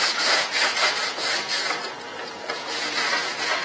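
A cloth rubbing back and forth over a foam rudder plug in quick strokes, a few a second, softer in the second half.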